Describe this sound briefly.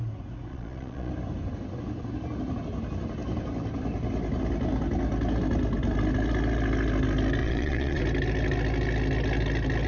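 Car engines running as cars pull away.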